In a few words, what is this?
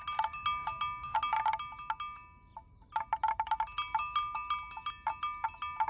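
bell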